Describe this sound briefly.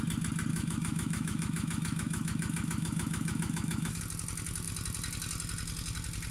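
Two-wheel walking tractor's single-cylinder diesel engine running steadily under load as it pulls a plough through dry soil, with a fast, even beat.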